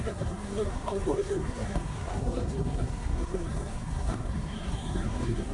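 A motorcycle's engine and road noise as it rides along, a steady low rumble, with a man's voice talking over it.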